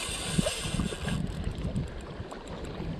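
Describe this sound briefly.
Wind buffeting the microphone in gusts, a low rumble with patches of hiss.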